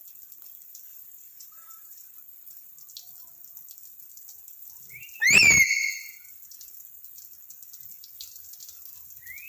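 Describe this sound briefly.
Black-capped lory calling.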